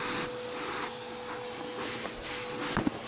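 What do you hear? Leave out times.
Vacuum cleaner running steadily with a constant whine, picking up furnace-room dust and dirt.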